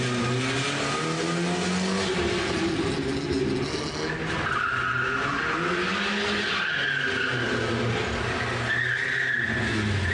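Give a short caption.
Rally car engine revving hard and dropping back again and again as the car is driven around a tight cone course, with tyres squealing through the turns.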